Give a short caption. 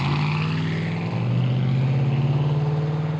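Ford F-150 V8 through a Flowmaster Outlaw cat-back exhaust with a Super 10 Series muffler.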